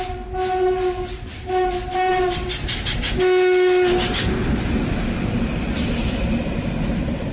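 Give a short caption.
An electric locomotive's horn sounds in a run of short blasts.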